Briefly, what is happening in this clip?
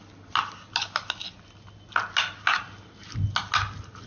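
Spoon stirring chopped vegetables and sandwich spread in a plastic bowl, with irregular sharp clicks of the spoon against the bowl.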